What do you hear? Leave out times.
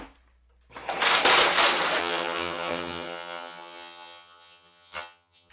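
A blue plastic storage tote being handled: a knock.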